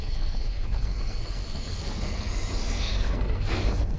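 Losi LMT radio-controlled monster truck driving on dirt: the electric motor and drivetrain give a high whine that holds steady, then fades and wavers about three seconds in, over a steady low rumble. A few sharp knocks come near the end.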